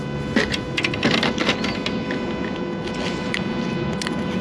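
Handling of a freshly caught crappie and its jig and line: a scatter of light, irregular clicks and taps.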